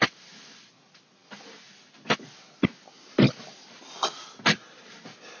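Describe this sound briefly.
Broom sweeping a floor: about seven short, sharp brushing strokes at an irregular pace, with faint scraping between them.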